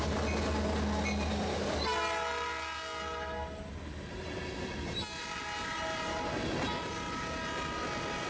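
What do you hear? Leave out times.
Norfolk Southern diesel freight locomotive passing a grade crossing.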